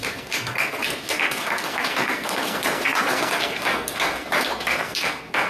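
A room of people clapping, many hands at once, stopping suddenly shortly before the end.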